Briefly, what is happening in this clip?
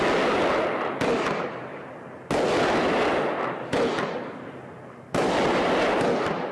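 A 200 g 16-shot firework cake firing shot after shot, about a dozen in all.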